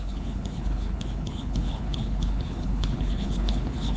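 Chalk writing on a blackboard: an irregular run of short taps and scratches as Chinese characters are written stroke by stroke.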